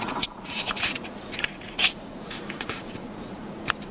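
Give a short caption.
Camera handling noise: rubbing and scraping on the microphone as the camcorder is picked up and moved.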